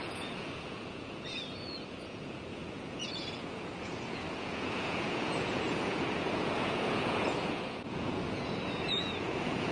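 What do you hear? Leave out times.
Sea water rushing and breaking, swelling and fading in slow surges, with short high chirps scattered over it.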